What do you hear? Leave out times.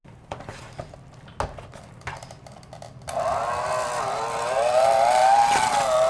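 Electric hand mixer running in a thick peanut butter and whipped-topping mixture.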